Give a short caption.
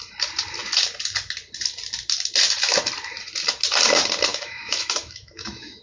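Foil wrapper of a football card pack crinkling and tearing as it is opened by hand.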